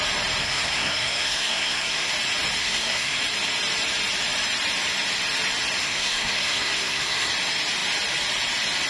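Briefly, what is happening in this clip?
Large band sawmill ripping a keruing timber beam: a steady hissing cut of the blade through the wood over the hum of the mill's motor.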